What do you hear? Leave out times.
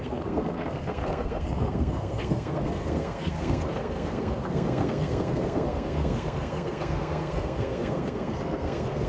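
Motorcycle engine running at a steady road speed under heavy wind noise on the microphone.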